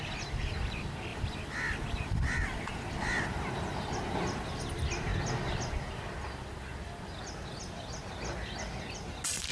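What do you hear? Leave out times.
Birds calling in runs of rapid, harsh notes that come and go, with a few sharp cracks.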